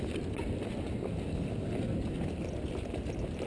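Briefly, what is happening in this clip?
Running footsteps on pavement, with low wind and jostling rumble on a body-worn camera's microphone.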